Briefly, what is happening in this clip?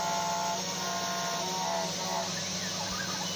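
CNC 3040 desktop router milling a copper-clad circuit board: its 200 W spindle motor runs with a steady hum under the hiss of cutting. Whining tones come and go in short spells, typical of the stepper motors driving the axes.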